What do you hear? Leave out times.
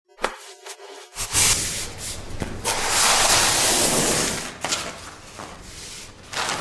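A moment of near silence.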